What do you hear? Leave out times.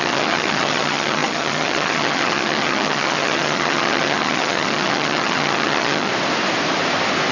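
Whitewater of the East Fork Quinault River rushing through a narrow rock gorge: a steady, unbroken wash of water noise.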